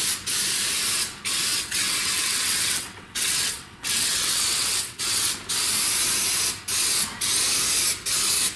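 Aerosol spray paint can spraying a roll cage bar in a run of hissing bursts, each from a fraction of a second to about a second long, with short breaks between.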